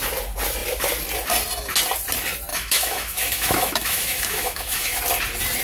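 Metal spoon scraping through cooked rice in a metal pot, with several sharp clinks of spoon against pot.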